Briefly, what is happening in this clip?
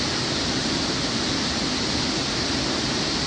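Waterfall rushing.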